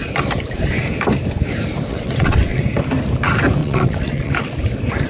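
Small fishing boat rocking in the water, with water sloshing against the hull and a series of irregular knocks on the boat, roughly one a second.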